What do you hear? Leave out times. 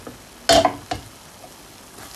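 A metal lid is lifted off a non-stick frying pan of couscous and vegetables: light clatters.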